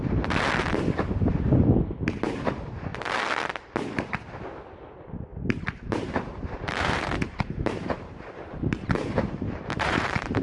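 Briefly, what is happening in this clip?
Dragon DSO DR-500 78-shot fireworks cake firing: shots launching and bursting in rapid succession.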